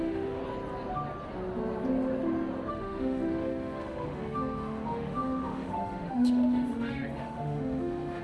neoscenes: holiday piano for shoppers
Pleasanton, CA, USA, December 2010